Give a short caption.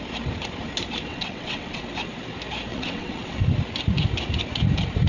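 Knife peeling the rind off a kalabasa (squash) held in the hand: a quick, irregular run of short scraping and cutting clicks.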